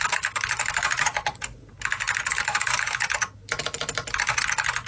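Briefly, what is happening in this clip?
Continuous fast typing on an ai03 AEK Lunar keyboard with lubed, tape-modded Alps Salmon switches and Apple Extended Keyboard II keycaps: a dense stream of thocky key clacks.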